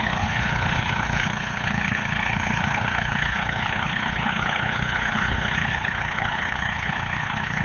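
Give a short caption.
Small engine of a hand-guided mini power tiller running steadily as its tines work the soil.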